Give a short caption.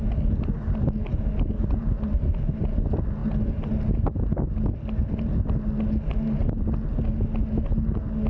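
Wind buffeting the microphone of a camera carried by a runner: a loud, steady low rumble, with a steady low hum underneath.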